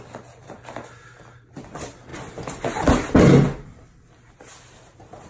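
A person thrown in a judo shoulder throw (ippon seoi nage) landing on the mat: one loud thud about three seconds in. Soft shuffling of bare feet and judo uniforms comes before it.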